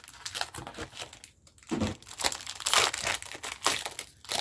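Foil wrapper of a Pokémon TCG booster pack crinkling as it is torn open and handled: a rapid run of crackles, loudest about three seconds in.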